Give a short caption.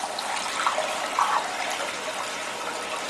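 Chilled water from a radiator's return hose pouring and splashing into an ice-water tank.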